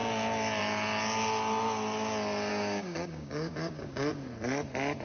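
Longtail boat engine running loud at steady high revs, then about three seconds in the revs drop and rise again and again in quick blips.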